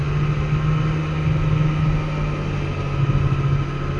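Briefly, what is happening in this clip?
Snowmobile engine running at fairly steady revs while riding through deep powder snow, its pitch holding even with small rises and dips in level.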